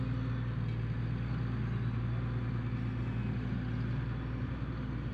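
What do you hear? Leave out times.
Massey Ferguson 7715 Dyna VT tractor's six-cylinder diesel engine running steadily under load while pulling a Pöttinger Servo 35S Plus five-furrow reversible plough through the soil.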